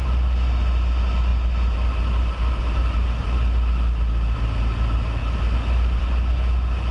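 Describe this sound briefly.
Cessna 172P's four-cylinder Lycoming engine and two-blade propeller droning steadily in flight.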